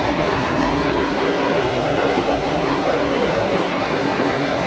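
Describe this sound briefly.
Shallow freshwater creek running steadily over a rocky, gravelly bed: a continuous babble of flowing water.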